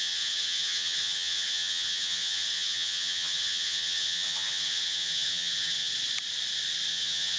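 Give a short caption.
A steady, high-pitched insect chorus, a continuous drone that holds unchanged throughout.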